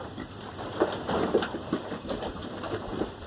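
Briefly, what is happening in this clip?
Irregular soft rustling and patter of movement through dry grass and hay, with a few faint bird chirps.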